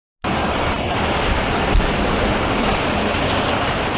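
The sound cuts in abruptly about half a second in: diesel goods trucks running and pulling past close by, a steady engine rumble. A single sharp low thump comes about two seconds in.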